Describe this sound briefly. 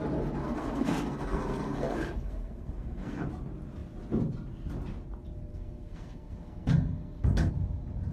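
Inside an Otis hydraulic elevator car: a few quick clicks from the door buttons.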